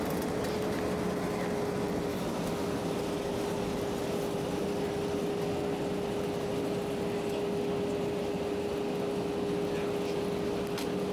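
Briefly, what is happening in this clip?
Airbus A318 cabin noise while taxiing.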